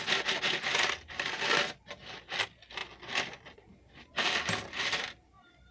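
Coins clattering and clinking as they are shaken out of a plastic piggy bank onto a pile of coins, in several bursts, dying away near the end.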